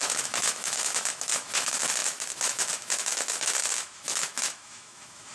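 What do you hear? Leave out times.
Ground fountain firework going off. It hisses.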